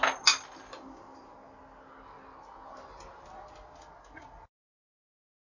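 A quick run of sharp clicks and clacks from a homemade wrist-mounted coil-gun web shooter being triggered, the loudest about half a second in with a faint high ring after it. A few light ticks follow a couple of seconds later.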